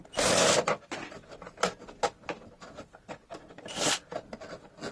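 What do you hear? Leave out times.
Cordless drill-driver driving screws back into the plastic carry handle of a small inverter welding machine.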